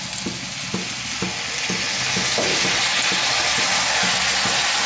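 Spiced banana-flower mixture sizzling in hot oil in a wok, the sizzle growing louder about two seconds in as a bowl of Gobindobhog rice is tipped into the pan.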